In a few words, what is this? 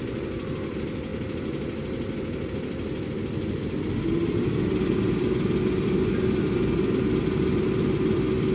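tow truck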